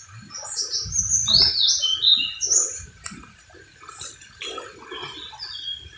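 A songbird singing runs of quick, high notes that step downward, in two bursts, with some low thuds underneath.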